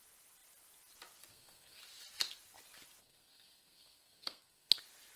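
Tarot cards being handled and laid down on the table: faint rustling and sliding of cards, with a few light clicks and taps, the sharpest near the end.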